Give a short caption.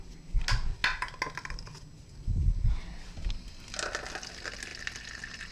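A few knocks of handling.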